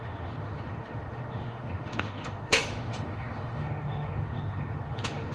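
Sharp clacks of a kick scooter's deck and wheels hitting asphalt as it lands bunny hops: a small one, then a loud one, and a third a few seconds later. A low steady hum comes in about halfway.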